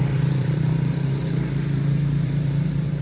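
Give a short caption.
A motor vehicle's engine running steadily.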